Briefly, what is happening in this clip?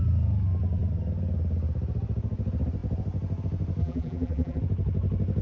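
Yamaha YZF-R25's parallel-twin engine running through a Tiger aftermarket exhaust while riding. The note rises in repeated pulls as the bike accelerates, with brief breaks between pulls, and falls away in between.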